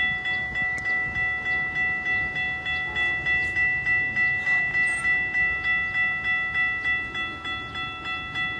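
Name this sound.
crossing bell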